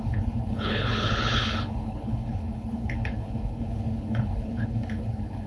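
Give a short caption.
Plastic Ford flip-key remote fob being handled during a battery change.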